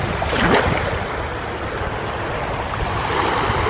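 Calm, shallow sea at low tide, its small waves lapping with a steady wash of water.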